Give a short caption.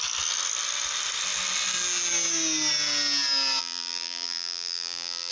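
Power tool cutting the top corner off a vehicle's inner cowling.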